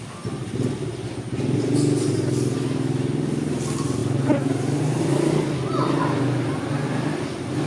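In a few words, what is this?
engine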